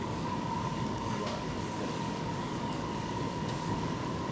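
An Alstom Movia R151 metro car heard from inside while running: a steady rumble of wheels on rail under a constant high whine, with a few light clicks.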